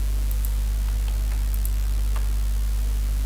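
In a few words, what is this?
computer mouse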